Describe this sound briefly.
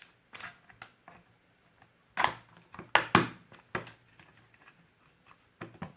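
Irregular plastic clicks, knocks and snaps from a Ferton 18V cordless drill's plastic housing being handled and pried open with a plastic pry tool.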